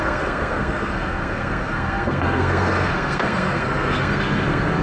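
Fire engine's diesel engine idling with a steady low hum, mixed with road traffic, and a sharp click about three and a half seconds in.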